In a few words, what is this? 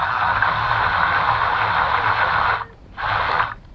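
toy boat motor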